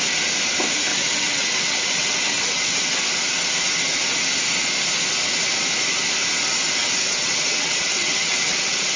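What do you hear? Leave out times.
Sawmill band saw cutting lengthwise through a sal log: a loud, steady, high hiss that runs on unbroken.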